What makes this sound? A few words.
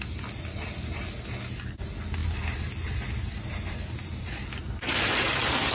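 spray paint can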